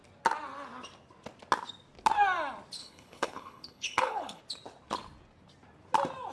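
Pickleball rally: sharp pops of the plastic ball off composite paddles and the court, about nine hits at uneven intervals, with short squeaky sounds sliding down in pitch after several of them.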